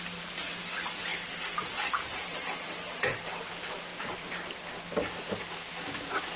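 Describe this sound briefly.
A roux-based milk and cream sauce sizzles in a hot pan.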